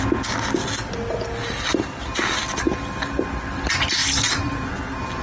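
Wet licking and mouth sounds from a Rottweiler licking her newborn puppy, in a few short spells with small clicks between.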